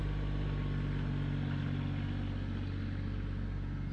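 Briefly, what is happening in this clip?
Kioti tractor's diesel engine running steadily.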